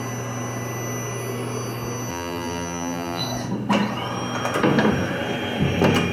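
Overhead book scanner running its motor, a steady hum with a high whine, for about four seconds, then stopping abruptly. After it a few clicks and knocks follow over a fainter high whine.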